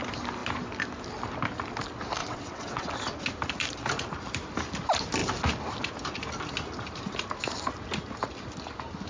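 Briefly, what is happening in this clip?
Chihuahuas moving about inside a wire pen: scattered light clicks and taps.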